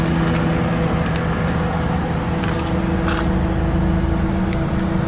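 A car engine idling steadily: an even low hum with a few faint light ticks.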